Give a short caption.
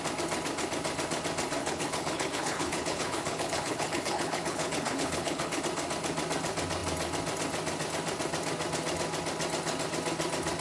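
CNY E900 portable embroidery machine stitching steadily: a fast, even needle clatter over a constant motor hum.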